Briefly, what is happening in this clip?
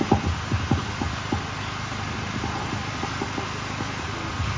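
A steady outdoor background hiss with a few short low thumps.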